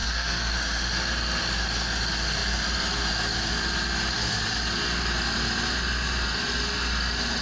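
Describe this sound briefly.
Genie Z-62/40 articulating boom lift's diesel engine running steadily under load as the boom is lowered and the machine drives away.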